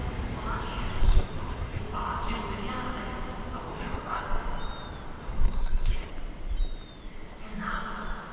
Sound postcard of the streets of Palermo on the 23rd of June. This track is a composition of different recordings made on this day in the garden of the Palazzo dei Normanni, in San Giovanni degli Eremiti, in the cathedral of Palermo and in the streets of the historical center.
Recorded on a Zoom H4N.